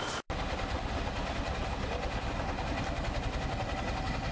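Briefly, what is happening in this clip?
Sawmill machinery running with a steady high whine.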